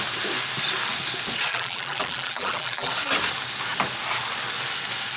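Noodles and eel sizzling in a wok while a metal spatula stirs and scrapes through them, with irregular clicks of the spatula against the pan, the sharpest about two and a half seconds in.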